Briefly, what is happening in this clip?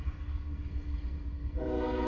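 Freight locomotive's multi-note air horn sounding a long blast, a short one and another long one, the close of the long-long-short-long grade-crossing signal. A steady low rumble runs underneath.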